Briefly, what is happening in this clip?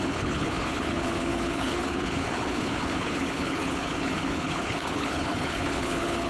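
Mahindra Earthmaster SX90 backhoe loader's diesel engine running steadily under load while the backhoe digs and swings.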